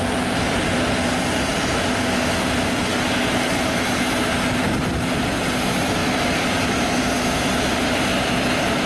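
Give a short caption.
Jet airliner engines running at idle on the apron: a steady, loud rush with a steady whine.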